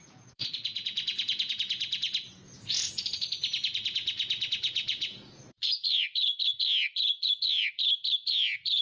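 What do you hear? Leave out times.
A songbird singing fast 'tembakan' (rapid-fire) phrases.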